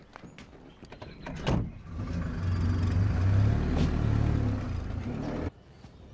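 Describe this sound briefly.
Clicks and knocks.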